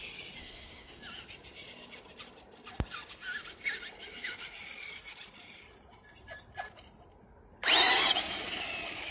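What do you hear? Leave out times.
Traxxas Slash RC truck launching at full throttle with a sudden loud high electric whine whose pitch falls as it speeds away and fades.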